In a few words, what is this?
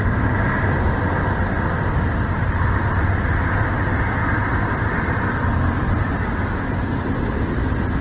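ambient noise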